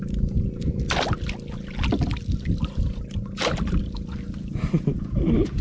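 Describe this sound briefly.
Seawater splashing and dripping as a square crab lift net is lowered over the side of a small boat.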